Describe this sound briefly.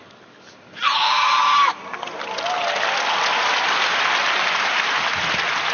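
Karate team bunkai demonstration: a couple of thuds as bodies are taken down onto the mat.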